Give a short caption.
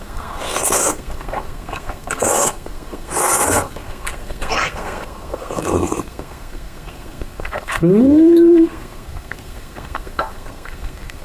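Close-up eating sounds of spicy instant ramen: noodles slurped in several short, loud bursts, with chewing between them.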